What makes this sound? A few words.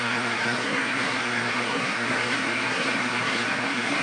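lathe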